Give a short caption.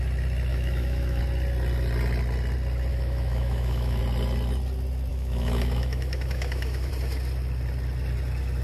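Heavy diesel engine running steadily with a deep drone.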